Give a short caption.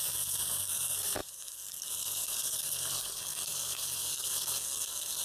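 Heavy rain falling steadily on a paved street, a constant hiss.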